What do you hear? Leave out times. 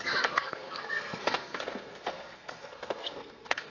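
Skateboards on a concrete skatepark: wheels rolling and repeated sharp clacks and knocks of boards on the concrete and ramps, with children's voices and shouts mixed in.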